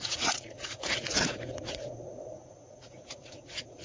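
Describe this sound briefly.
Glossy slime being squeezed and kneaded by hand, giving sharp crackling and popping clicks in several bursts.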